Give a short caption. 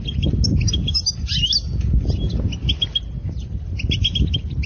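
European goldfinch twittering: a fast, nearly continuous run of short high chirps and trills, over a low rumble.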